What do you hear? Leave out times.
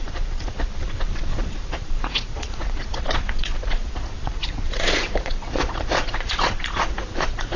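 Close-miked chewing and biting of hand-fed mouthfuls of rice and spinach curry: a steady run of wet mouth clicks, with several louder, sharper bites spread through.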